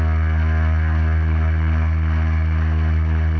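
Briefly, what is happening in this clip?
Pressure washer running steadily under load, a constant motor hum with the hiss of the water jet from the lance spraying onto the car's panels.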